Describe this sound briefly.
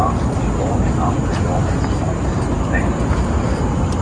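Steady outdoor rumble, with faint, indistinct voices now and then.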